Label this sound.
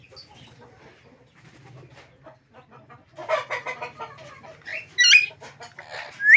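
parakeet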